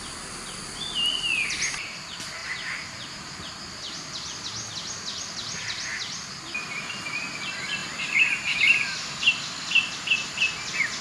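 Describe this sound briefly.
Forest ambience: insects keep up a steady high-pitched drone while birds call.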